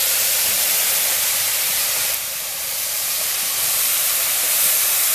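Loud, steady sizzling hiss as diced pork offal and its marinade liquid are poured into a pan of hot fat with frying bacon and onion. The hiss dips briefly about two and a half seconds in.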